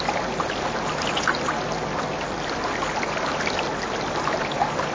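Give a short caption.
Steady trickling, bubbling water with many faint little pops scattered through it.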